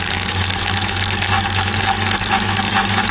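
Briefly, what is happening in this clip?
Small scooter engine running while riding along, under a broad rush of road and wind noise.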